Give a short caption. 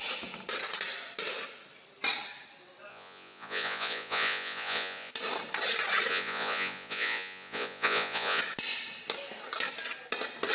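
Diced tomato and onion sizzling as they are sautéed in oil in a metal pot, with a metal spoon scraping and clinking against the pot in repeated stirring strokes.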